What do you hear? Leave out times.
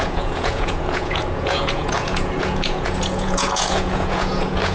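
Mouth noise from eating panipuri: crisp hollow puris filled with spicy water crunch as they are bitten, about six sharp separate crunches with quiet chewing between.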